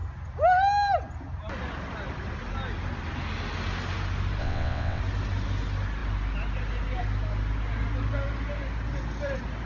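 A short, loud call that rises and falls in pitch, then a steady low engine rumble from a narrowboat's diesel that builds up after a second or two and holds, with faint small chirps above it.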